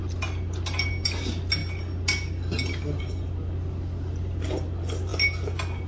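Cutlery clinking against dishes and bowls during a meal: a run of short, sharp clinks with brief ringing, the loudest near the end, over a steady low hum.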